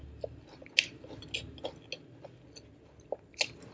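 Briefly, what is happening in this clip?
A person biting into and chewing a KFC spicy Mexican fried-chicken burger: soft, scattered chewing clicks and crunches.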